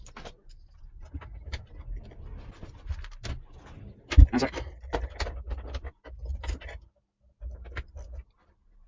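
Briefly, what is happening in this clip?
Hands working on desktop PC hardware: irregular clicks, scrapes and light knocks of parts being handled and unfastened.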